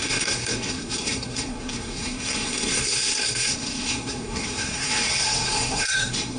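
Fishnet stocking being pulled off a spray-painted metal tumbler: soft rustling and scraping of the mesh sliding over the cup, with a couple of light clicks early and a short metallic ring about five and a half seconds in.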